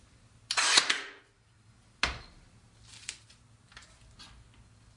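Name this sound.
brad nailer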